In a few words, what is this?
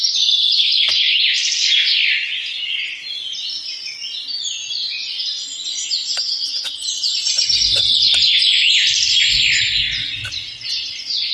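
birds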